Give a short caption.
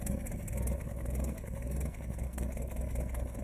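Engine of a 1936 Dodge K-61V fire truck running steadily.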